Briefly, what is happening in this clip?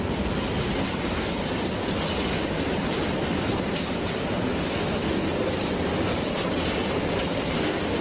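Grain hopper wagons of a long freight train rolling past close by: a steady, loud rumble of steel wheels on the rails with a rhythmic clatter as the wheels cross the rail joints.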